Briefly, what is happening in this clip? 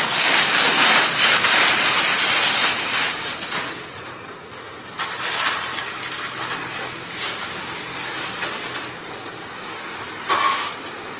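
Dry leaves and compost rustling and crackling as they are turned by a gloved hand.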